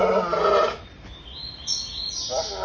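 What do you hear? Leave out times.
A lion roaring.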